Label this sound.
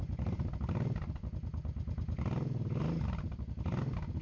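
motorcycle engine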